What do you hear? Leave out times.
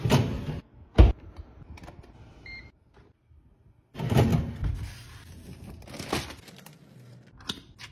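Kitchen handling sounds of utensils on metal and a worktop: scraping, clicks and several sharp clatters and knocks.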